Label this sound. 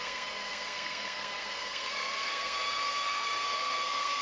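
charger fan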